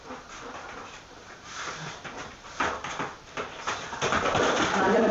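A quiet room with a sharp knock about two and a half seconds in, then a woman talking in a low voice from a little past the middle to the end.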